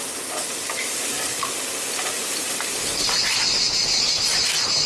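Seafood stew simmering gently in a cast-iron pot, with a few light clicks. About three seconds in, a steady high-pitched chirring of insects starts up and carries on.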